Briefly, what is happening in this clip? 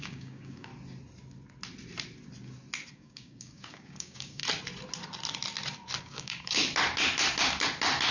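Paper wrapper of a Lifebuoy soap bar being crinkled and torn off the bar. Scattered crinkles and ticks come first.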